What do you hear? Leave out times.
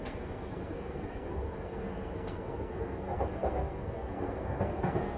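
Cabin running noise of a JR East E235 series motor car with a Mitsubishi full-SiC VVVF inverter: steady wheel-and-rail rumble with scattered sharp wheel clicks.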